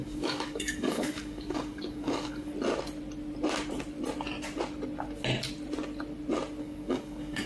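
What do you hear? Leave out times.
Close-miked eating: chewing and mouth sounds, with frequent clicks and scrapes of a metal spoon and fork against glass plates of rice and salad.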